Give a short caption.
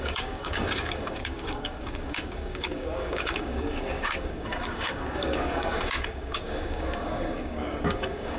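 Irregular plastic clicks and knocks as the round housing of an LED surface panel light and its parts are handled and fitted together, with a few sharper clicks among them.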